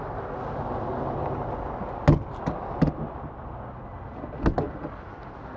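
Steady outdoor background rumble with three sharp knocks, about two, three and four and a half seconds in.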